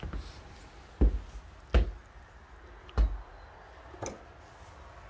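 Footsteps of someone walking across a carpeted floor: about five dull, low thumps, roughly one a second, the middle three the loudest.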